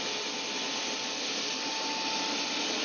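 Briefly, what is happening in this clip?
Small gas turbine generator set running with a steady high turbine whine.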